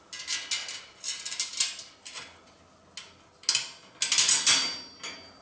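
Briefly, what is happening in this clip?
Metal rack stays clinking, rattling and scraping against a bicycle fork and front axle as a front rack is fitted by hand, in irregular bursts of sharp clicks.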